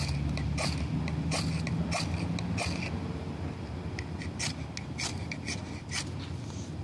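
Ferro rod struck again and again with a steel striker: a dozen or more short, sharp scrapes in irregular runs, with a short pause about halfway through. The sparks are not catching the wood shavings.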